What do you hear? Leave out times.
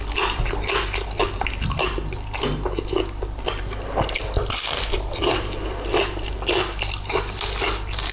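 A person chewing crunchy raw greens and green papaya salad wrapped in lettuce, with many irregular crisp crunches.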